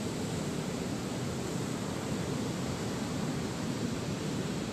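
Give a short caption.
Ocean surf breaking on a sandy beach, with wind: a steady, unbroken rush of waves.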